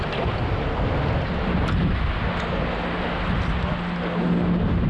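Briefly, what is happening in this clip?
Wind buffeting the microphone over water slapping against a small aluminium boat.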